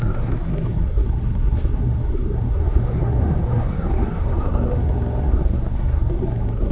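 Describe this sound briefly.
Steady low rumble of heavy road traffic, trucks and cars driving past on a multi-lane road.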